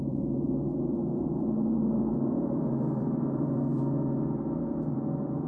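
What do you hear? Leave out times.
Large hanging gong played continuously with soft mallets: a sustained low, humming wash of tones that swells and eases in slow waves.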